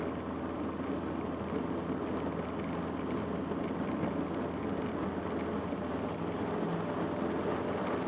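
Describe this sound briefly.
Cessna 150's four-cylinder Continental O-200 engine and propeller running steadily at full takeoff power.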